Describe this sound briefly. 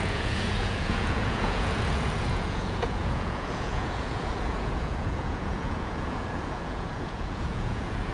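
Urban road traffic heard from a moving bicycle: a steady rumble of cars and engines running and passing.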